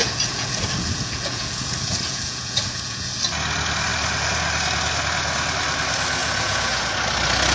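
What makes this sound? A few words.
tractor engine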